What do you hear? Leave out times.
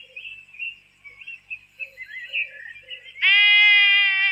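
A goat bleating.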